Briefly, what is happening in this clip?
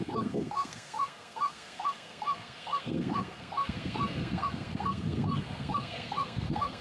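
Animal calls outdoors.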